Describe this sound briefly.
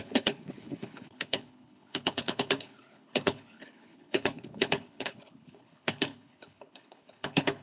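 Chisel being driven into a wooden rail by blows from a hardwood block used as a mallet, chopping out a notch.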